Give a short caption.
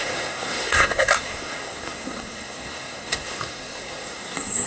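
Flint struck with a steel striker.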